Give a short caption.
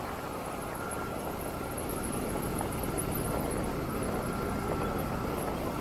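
Motorcycle riding in slow city traffic: steady engine and road noise.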